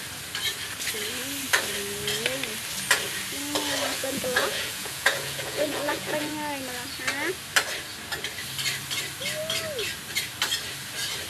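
Baby monkey sucking milk from a baby bottle: frequent sharp wet clicks and smacks from the nipple, irregular through the whole stretch. A few short wavering vocal sounds come and go between the clicks.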